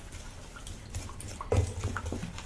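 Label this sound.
pouring water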